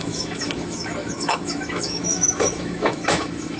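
A few sharp metallic clicks and knocks as the oil filter cover is taken off a Suzuki Raider R150's engine, three of them louder in the second half. Small birds chirp rapidly throughout.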